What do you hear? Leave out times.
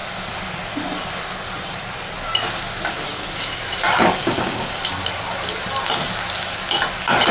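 Batter-coated onion rings (onion pakoda) deep-frying in hot oil in an aluminium kadai: a steady sizzle with scattered crackles. A metal spoon taps and scrapes against the pan now and then as the rings are turned.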